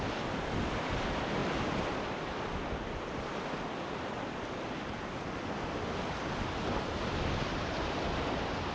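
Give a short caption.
Rushing whitewater of river rapids, a steady loud noise, with wind buffeting the microphone.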